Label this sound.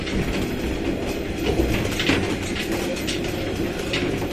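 train horn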